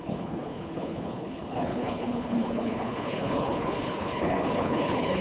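Tokyu Ikegami Line electric train pulling in along the station platform, growing louder as it nears. Its wheels knock over rail joints a few times, and a steady high whine sets in about three and a half seconds in.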